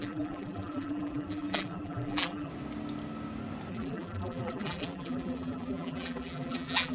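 Wet squishing and chewing as snow crab meat is pulled from the shell and eaten, with a few sharp shell clicks, the loudest near the end. A faint steady hum runs underneath.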